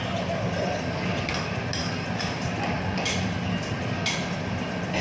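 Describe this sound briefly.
Metal spatula clinking and scraping on a flat steel teppanyaki griddle while oil is spread across it.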